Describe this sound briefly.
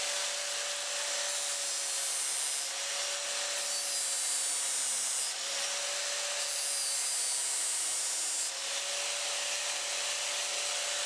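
Bosch GWS 7-115 angle grinder, clamped down as a bench grinder, running steadily with a whining motor while a rusty steel piece is pressed against its grinding disc again and again.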